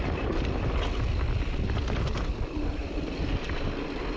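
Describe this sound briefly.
Mountain bike riding fast downhill on a rocky dirt trail: wind rumbling on the handlebar-mounted microphone and tyres crunching over gravel and stones, with frequent clicks and knocks from the bike as it bounces over the rough ground.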